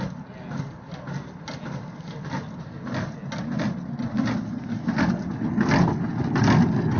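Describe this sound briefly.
Hand-pumped railway pump cart (platelayers' trolley) rolling along the track, its steel wheels rumbling with a quick run of clicks.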